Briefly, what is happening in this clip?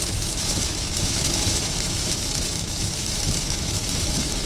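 Heavy rain beating on a car's windshield and roof, with steady road and tyre noise underneath, heard from inside the moving car.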